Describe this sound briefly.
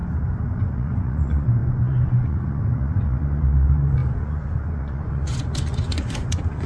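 A steady low rumble runs throughout and is the loudest sound.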